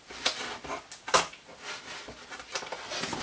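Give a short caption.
Scissors cutting through cardboard.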